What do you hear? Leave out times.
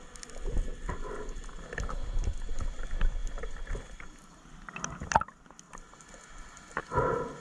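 Underwater sound picked up by a camera in its waterproof housing while a spearfisher dives: water swishing and rumbling against the housing, with scattered clicks and short low tones.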